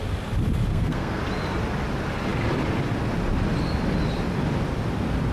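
Wind buffeting the microphone outdoors: an uneven low rumbling rush with a steady hiss over it.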